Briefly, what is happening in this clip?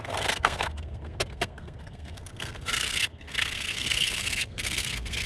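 Coarse sandpaper rubbed by hand over a brake drum, a dry scraping sound.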